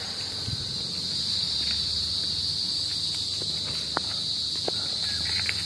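Steady high-pitched drone of an insect chorus, with light footsteps on pavement and a few faint clicks.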